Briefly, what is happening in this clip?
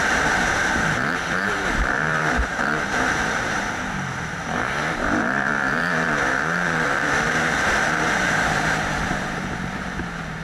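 Yamaha YZ250F four-stroke single-cylinder motocross bike with an FMF slip-on exhaust, heard from the rider's helmet, revving up and backing off over and over as it is ridden around the track, with scattered sharp knocks.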